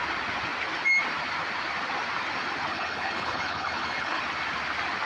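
Kopili River floodwater rushing in a steady, churning flow over a submerged road. A single short, high-pitched tone sounds once about a second in, louder than the water.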